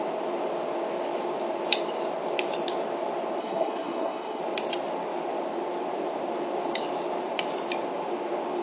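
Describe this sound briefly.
A metal spoon clicking against a lacquered bowl while yogurt is scooped and eaten.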